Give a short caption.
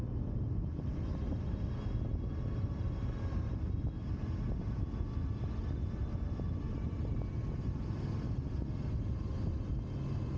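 Steady wind and road rumble on a moving motorcycle, with faint whining tones that drift slowly up and down.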